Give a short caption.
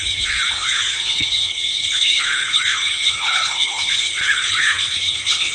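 Dusk chorus of frogs and insects keeping up a steady high drone, while a whip-poor-will repeats its short call over and over.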